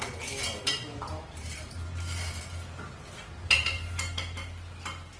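A mason's trowel tapping and scraping against hollow clay bricks and mortar as they are laid in a wall: a series of sharp clinks and knocks, the loudest nearly four seconds in. A low steady hum runs underneath and stops near the end.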